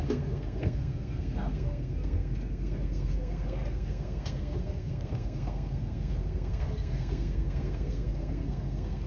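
Steady low rumble of wind and the moving ferry on the open deck, with faint voices of other passengers in the background.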